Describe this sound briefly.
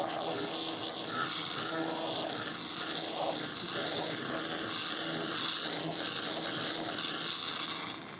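2000 W handheld fiber laser cleaner firing at a sheet of plywood, giving a loud, steady hiss.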